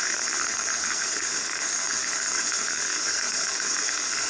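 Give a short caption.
Steady, hiss-like cabin noise of a Van's RV-9A light aircraft in cruise flight: engine, propeller and airflow heard inside the cockpit as one unbroken rush.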